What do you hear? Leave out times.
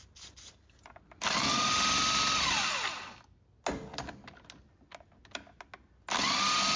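Electric power tool driving a socket to loosen the fasteners holding the fan and flywheel of a Briggs & Stratton V-twin. It runs in three bursts, each ending with the motor's whine falling as it winds down, with light clicks and knocks of the socket and parts in between.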